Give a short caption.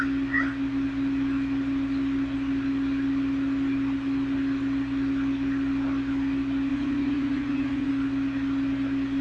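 A box fan running, giving a steady low hum on one unchanging tone.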